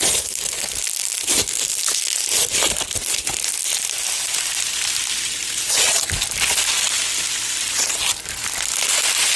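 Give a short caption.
Clear-glue snow fizz slime worked by hand, giving a continuous sizzling crackle with many sharp bubble pops.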